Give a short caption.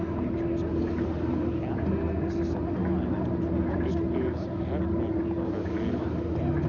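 A steady droning hum with held low tones, overlaid with indistinct voices in which no words can be made out.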